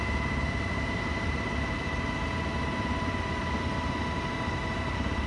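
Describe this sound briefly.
Cabin noise of a Black Hawk helicopter in flight: the twin turboshaft engines and rotors make a steady low rumble with a steady high whine over it.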